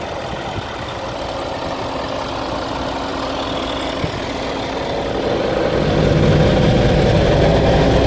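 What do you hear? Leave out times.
A heavy truck's diesel engine idling steadily.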